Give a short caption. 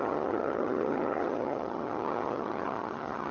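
Jet engine noise from a Boeing 737-800's CFM56-7B turbofans.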